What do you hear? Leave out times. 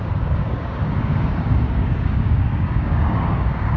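Embraer 175 jet's twin turbofans passing low overhead on final approach.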